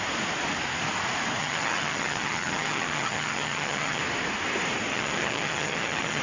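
Swollen river rushing over rapids: a steady, unbroken rush of whitewater.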